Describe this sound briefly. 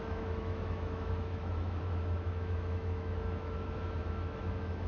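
Vekoma Boomerang roller coaster train being hauled slowly up a lift spike: a steady low mechanical hum from the lift drive with a faint steady whine over it, unbroken throughout.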